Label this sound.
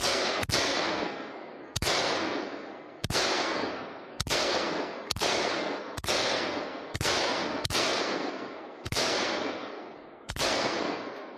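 rifle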